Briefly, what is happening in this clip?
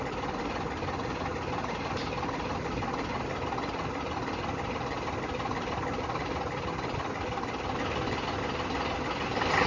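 Vintage double-decker bus's diesel engine idling steadily.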